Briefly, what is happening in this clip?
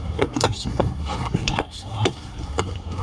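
Scattered clicks and knocks of hands handling things in a car's driver footwell and along the lower dash trim panel, over a steady low hum.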